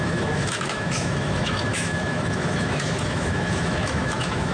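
Irregular sharp clicks and light knocks from gloved hands working the wire connectors and plastic parts of an electric water heater's control compartment, over a steady background hiss.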